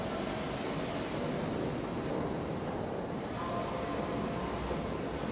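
Steady rumble of a boat's engine with water noise, heard from aboard a boat moving on a canal, with a few faint steady tones over it.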